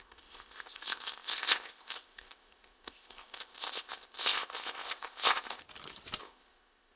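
Foil wrapper of a 2019-20 Donruss Optic basketball card pack crinkling and tearing as it is ripped open by hand, in a run of crackly bursts that stop near the end.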